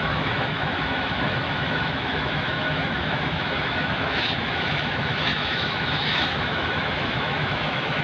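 Steady, loud engine drone with a low hum under a rushing noise.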